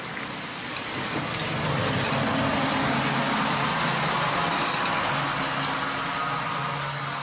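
A passing road vehicle: a rushing noise that swells over a couple of seconds and then slowly fades away. Two sharp clicks come at the very start.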